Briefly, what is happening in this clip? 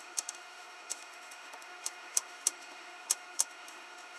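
Kitchen knife chopping potatoes on a wooden cutting board.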